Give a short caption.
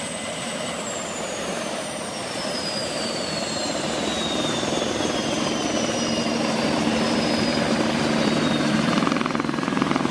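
MBB Bo 105 helicopter running on the ground, rotors turning: turbine whine and rotor noise from its twin Allison 250 turboshafts.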